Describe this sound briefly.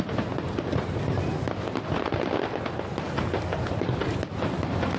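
Aerial fireworks going off in a continuous barrage.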